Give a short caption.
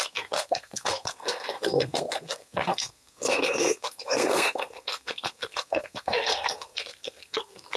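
Mouth eating sounds: crunching and chewing of aged kimchi in many irregular small clicks, with a few louder, longer wet slurps of soup from a wooden spoon.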